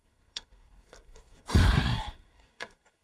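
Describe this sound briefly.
A man sighing and breathing out hard as he strains with both hands inside an open rear axle differential, with faint metal clicks from the parts in between.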